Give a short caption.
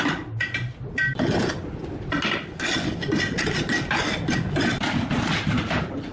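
Steel trowel scraping and tapping wet mortar along brick joints, with a rapid run of scrapes and metallic clinks, some of which ring briefly.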